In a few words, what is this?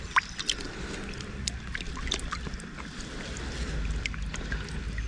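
water splashing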